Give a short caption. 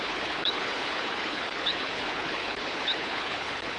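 Radio-telemetry receiver picking up a radio-tagged sockeye salmon's transmitter.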